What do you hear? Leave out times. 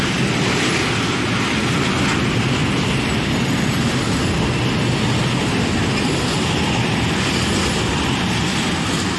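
Freight train running past on the rails.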